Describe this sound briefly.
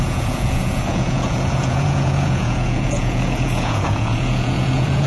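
Backhoe loader's diesel engine running steadily under load as it pushes snow with its front bucket.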